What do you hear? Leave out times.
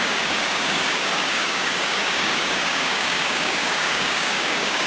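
Steady, even hiss of jungle ambience, with faint short high chirps now and then.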